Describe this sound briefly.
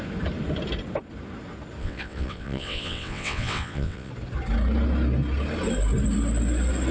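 Vehicle engine running, heard from inside the cab while driving over a rutted dirt road, with knocks and rattles over the bumps.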